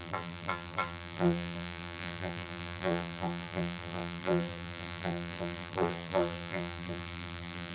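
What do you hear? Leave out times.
Onions, green onions, herbs and garlic sizzling in hot olive oil in a frying pan, the sizzle growing louder, while a wooden spoon stirs with frequent sharp taps and scrapes against the pan.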